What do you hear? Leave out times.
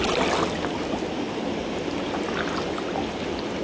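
Shallow mountain river flowing over stones: a steady rush of running water with faint small ticks and trickles in it.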